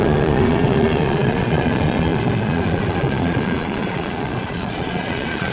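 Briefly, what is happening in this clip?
Two ST44 (Soviet M62) diesel locomotives with two-stroke V12 engines drone as they approach at the head of a freight train.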